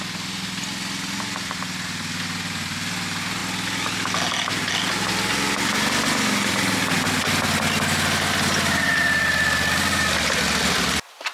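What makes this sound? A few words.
engine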